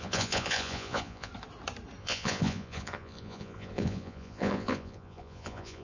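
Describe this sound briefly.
Irregular clicks, taps and knocks of a small screwdriver and the plastic housing and parts of an old VHS camcorder being handled and taken apart.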